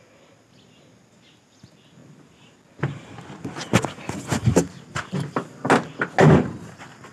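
Near quiet at first, then, from about two and a half seconds in, a run of knocks, scuffs and thumps as a person climbs down out of a truck cab, with the loudest thump about a second before the end.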